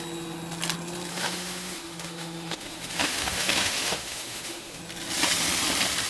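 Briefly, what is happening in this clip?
Vacuum cleaner running with a steady motor hum while sucking up crunchy debris.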